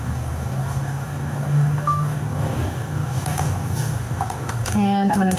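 A few light clicks and taps of plastic cups and paint bottles being handled and set down on a work table, over a steady low hum. A woman starts speaking near the end.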